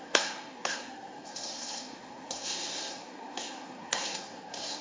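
A utensil knocking and scraping against a stainless steel mixing bowl as beaten egg whites are folded into a bread-dumpling mixture: a few sharp clinks between stretches of scraping.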